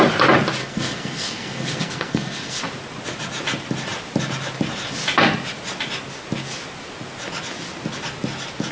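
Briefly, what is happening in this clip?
Pencil writing on paper.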